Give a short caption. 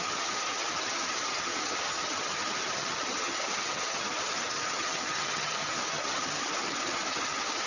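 Heavy rain pouring down onto tile roofs, a steady, even hiss that does not let up.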